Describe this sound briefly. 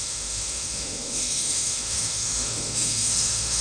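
Steam hissing from a narrow-gauge steam locomotive.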